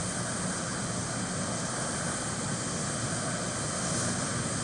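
Steady room tone: an even hum and hiss of room air handling, with no distinct events.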